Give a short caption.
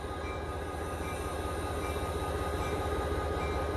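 Santa Fe diesel locomotive #108 heard from inside its cab.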